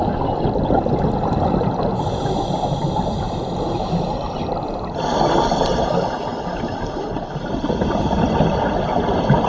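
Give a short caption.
A scuba diver's exhaled bubbles recorded by an underwater camera.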